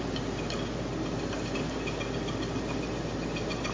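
Crumbly pecan topping poured from a bowl into a glass baking dish: a faint, soft patter over a steady low room hum.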